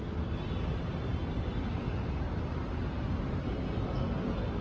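Steady noise of distant city traffic from a busy road far below, an even wash with a heavy low rumble.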